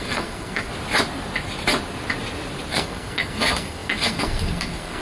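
Mora carving knife shaving thin slivers off a quartered hazel stick: faint, short scraping strokes at about two to three a second, uneven in spacing.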